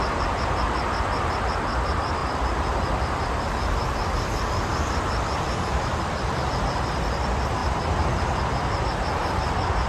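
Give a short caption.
Outdoor evening ambience: a steady low rumble and hiss, with an insect trilling in quick, even pulses throughout.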